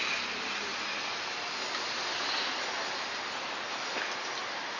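Steady road traffic noise, an even wash without a clear engine note, with a brief tick about four seconds in.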